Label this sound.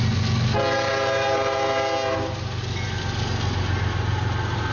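train horn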